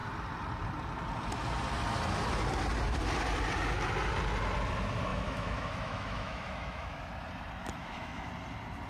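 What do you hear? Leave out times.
A delivery van driving past close by.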